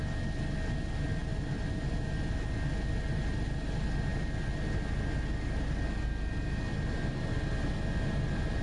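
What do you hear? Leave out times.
Helicopter in flight, heard from inside the cabin: a loud, steady low rumble of rotor and engine, with a constant whine over it.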